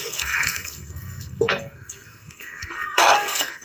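Boiled chickpeas and their cooking water poured from a steel pot into a non-stick pan, the pouring trailing off within the first second. Then two metal clanks of cookware, the second and loudest about three seconds in.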